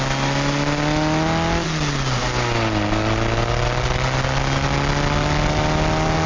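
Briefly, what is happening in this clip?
Air-cooled VW Type 1 flat-four engine of a Beetle pulling hard on the road.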